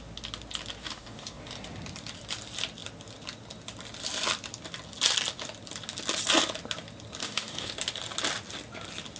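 Foil wrapper of a trading-card pack crinkling as it is opened by hand, with a run of small crackles and louder crinkling bursts in the middle.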